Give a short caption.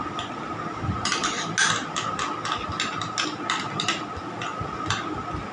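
Spoon clicking and scraping against a small bowl as red food colour is stirred into whipped cream: quick, irregular clicks over a faint steady whine.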